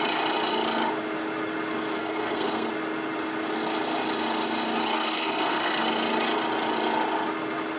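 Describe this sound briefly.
Wood lathe motor running steadily at raised speed with an off-centre multi-axis spindle blank.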